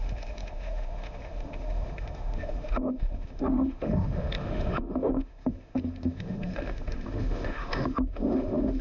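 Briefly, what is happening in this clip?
Underwater ambience on a night freedive: a steady low rumble of water with a faint steady hum and scattered faint clicks.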